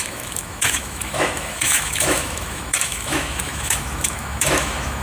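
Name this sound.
hoe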